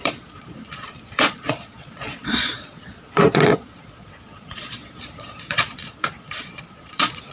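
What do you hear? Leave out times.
Pre-cut pieces of a thin wooden craft board being pressed and snapped out of their sheet by hand: quiet scattered clicks, snaps and rubbing of wood on wood, with a few sharper snaps spread through.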